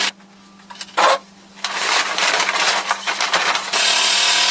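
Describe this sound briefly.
Heavy sailcloth of a large sail rustling in long bursts as it is pulled across the table and fed to a sewing machine.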